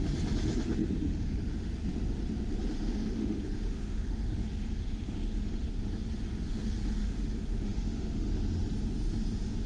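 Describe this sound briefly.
Double-stack intermodal freight train passing close below.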